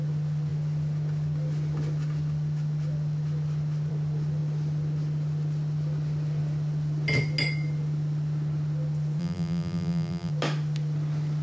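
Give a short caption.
A steady low hum.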